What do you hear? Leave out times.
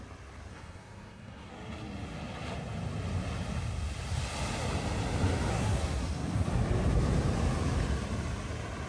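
Vehicles driving through deep flood water at a ford: water splashing and surging around them over the sound of their engines. The sound rises and falls several times as vehicles come through.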